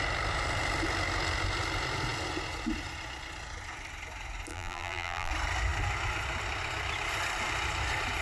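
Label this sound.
tractor engine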